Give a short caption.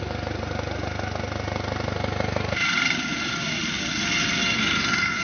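Helicopter flying in, its main rotor giving a steady low beat.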